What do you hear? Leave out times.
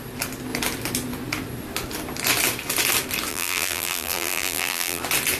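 Small wrapper crinkling as it is picked open and unwrapped by hand, in irregular rustles.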